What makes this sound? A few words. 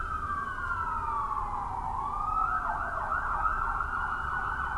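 siren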